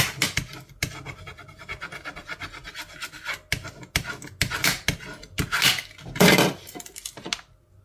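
Plastic scraper tool rubbed hard over transfer tape and vinyl on a small wooden cutout, burnishing the vinyl down: a run of short, uneven scraping strokes, quieter for a couple of seconds in the middle and stronger again after.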